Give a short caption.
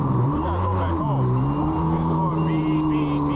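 Jet ski engine running hard over the sea, its pitch repeatedly dropping and climbing again as the throttle is eased and opened over the waves, with wind and water rush.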